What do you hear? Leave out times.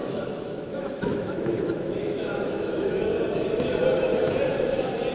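Echoing sports-hall sound of a wheelchair basketball game.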